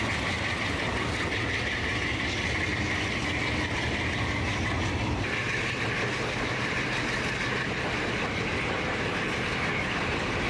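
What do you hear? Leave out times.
A freight train rolls slowly past behind a lash-up of Alco-design diesel locomotives, their engines giving a steady low drone. The cars' wheels click over the rail joints.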